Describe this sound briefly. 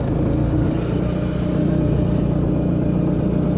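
Arctic Cat 120 youth snowmobile's small engine running under steady throttle.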